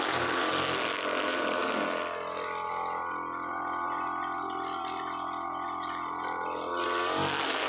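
UM328 brush cutter engine running fast while its 3 mm nylon line whips through tough grass down to the soil. About two seconds in, the cutting noise drops away and the engine runs steadier and quieter. Near the end the cutting picks up again.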